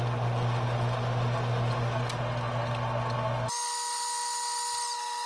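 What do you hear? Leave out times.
Mini lathe running under power while screw-cutting a thread in aluminium.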